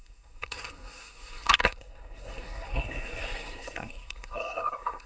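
Water splashing right at a waterproof action camera held at the lake surface, with a sharp splash about two seconds in, then about two seconds of churning and bubbling as the camera goes under. A short voice near the end.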